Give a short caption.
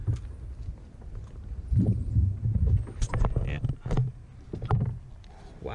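Canoe paddling through overgrown brush: a single-blade paddle (half of a kayak paddle) dipping and knocking against the canoe, with branches brushing and scraping past. The sound is a run of irregular knocks and thumps.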